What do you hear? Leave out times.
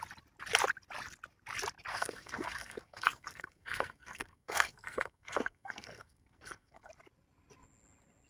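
Shallow pond water splashing and sloshing in short, irregular bursts as a man wades and works a fishing net and its wooden pole in the water.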